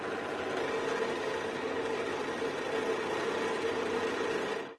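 Electric power tool motor running steadily with a whine, spinning a foam polishing pad while an epoxy resin handle scale is buffed against it. The sound cuts off abruptly near the end.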